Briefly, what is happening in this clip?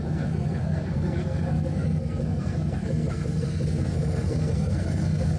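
Ship's diesel engine running at a steady speed: an even, low drone with no rise or fall in pitch.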